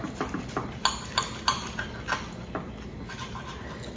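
Knife and fork cutting through a fried chimichanga on a ceramic plate: irregular light clicks and taps of the metal cutlery against the plate.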